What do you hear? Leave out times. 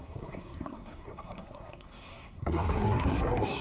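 Diver breathing underwater through a regulator fed by a surface air compressor (hookah rig).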